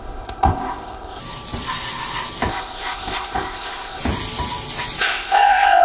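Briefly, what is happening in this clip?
Shrimp paste frying in a little oil in a pan.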